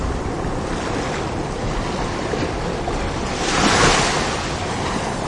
3. waves, close recording, beach, portugal
A very close recording of waves coming to the beach. I did it to get more details on the small differenc sounds waves are producing.
beach, portugal, sea, shore, water, waves